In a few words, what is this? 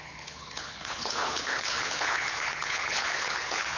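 applause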